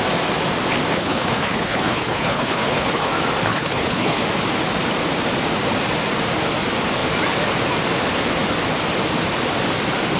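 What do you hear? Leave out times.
Shallow woodland creek rushing over stones.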